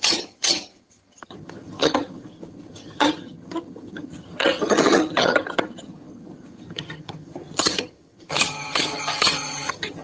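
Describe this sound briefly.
Pneumatic nailer firing into pine boards: sharp snaps in quick runs of several shots.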